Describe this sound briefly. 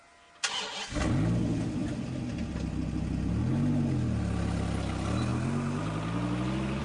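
A short knock.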